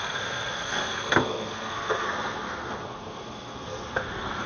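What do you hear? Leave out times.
FTC competition robot driving on mecanum wheels: its electric drive motors and gearboxes give a steady high whine over a rattling drivetrain noise that rises and falls as it moves.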